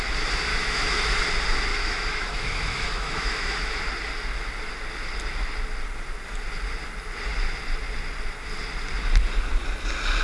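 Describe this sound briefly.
Snowboard sliding and scraping over packed snow, a steady hiss, with wind buffeting the microphone throughout.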